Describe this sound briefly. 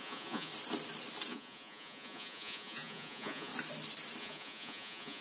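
Yeast-dough pirozhki frying in vegetable oil in a cast-iron skillet: a steady sizzle with scattered small pops and crackles, and light clicks of forks turning the pies.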